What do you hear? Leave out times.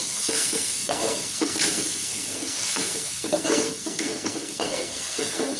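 Ground spice paste hitting hot oil in a wok.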